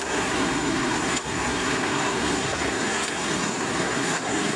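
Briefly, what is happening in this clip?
Automatic turf harvester running: a steady engine and hydraulic drone with a continuous clatter and rattle from its cutting and conveyor mechanism.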